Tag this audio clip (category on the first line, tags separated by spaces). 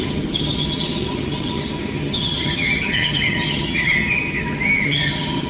Soundscapes > Nature
modified-soundscape soundscape field-recording artistic-intervention nature weather-data data-to-sound sound-installation Dendrophone raspberry-pi alice-holt-forest natural-soundscape phenological-recording